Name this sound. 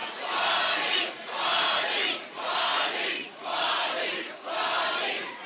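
crowd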